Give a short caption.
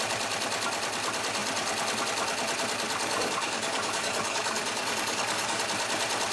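Kingmax PSM-5020 computerized heavy-duty pattern sewing machine stitching thick webbing, a dense, steady needle clatter.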